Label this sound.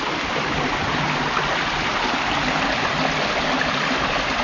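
stream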